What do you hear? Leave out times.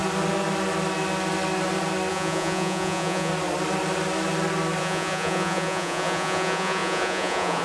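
A motor running steadily, its pitch dipping slightly a couple of times.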